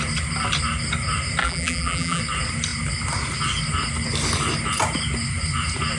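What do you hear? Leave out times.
Night chorus of insects trilling in steady high tones, with frogs calling in repeated pulses and a few sharp clicks scattered through.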